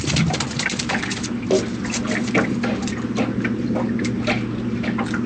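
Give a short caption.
Small waves lapping and slapping against a boat's hull, with many short clicks and knocks.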